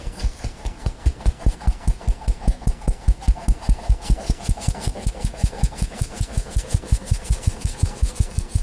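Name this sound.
sieve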